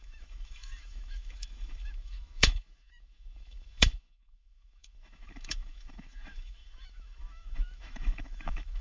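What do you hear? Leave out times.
12-gauge over-and-under shotgun firing at geese.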